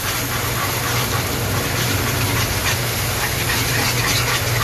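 Silicone whisk beating a thick butter-and-flour roux in a non-stick frying pan as milk is poured in, scraping and slapping against the pan in rhythmic strokes, a few a second, over a steady low hum.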